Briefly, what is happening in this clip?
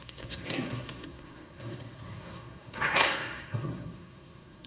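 Light clicks, scrapes and metallic clinks from handling the plastic and metal parts of a laser printer fuser unit as a spring is hooked back on with a metal pick.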